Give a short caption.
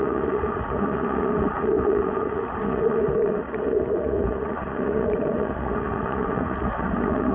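Steady, muffled underwater rushing noise picked up by a camera held under water, with small irregular swells and dips.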